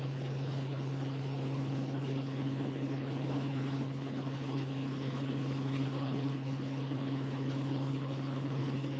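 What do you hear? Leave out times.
Helicopter in flight heard from inside the cabin.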